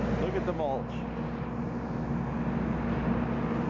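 Steady engine drone with a low rumble, the sound of heavy diesel machinery or a vehicle running. A brief voice is heard about half a second in.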